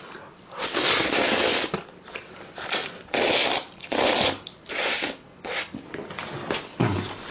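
Spaghetti slurped and chewed close to the microphone: one long slurp about half a second in, then a run of shorter slurps and chewing.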